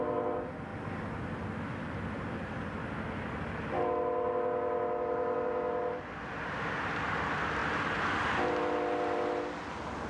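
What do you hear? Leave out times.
Distant diesel locomotive air horn, several notes sounding together, blown in the grade-crossing pattern: two long blasts, a short one.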